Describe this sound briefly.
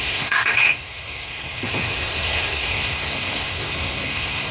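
Sliced bell peppers and carrots sizzling in hot oil in a frying pan while being stirred and tossed with a spatula. A few sharp scrapes and clicks of the spatula against the pan stand out.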